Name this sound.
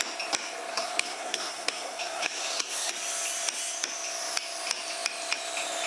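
mallet and chisel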